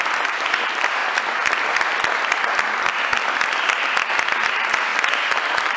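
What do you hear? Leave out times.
Audience applauding: dense, sustained clapping that holds steady throughout.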